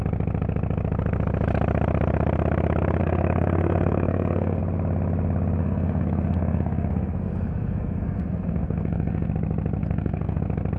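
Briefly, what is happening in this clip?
Harley-Davidson Fatboy S's Screamin' Eagle Twin Cam 110 V-twin running through a Kesstech valved exhaust.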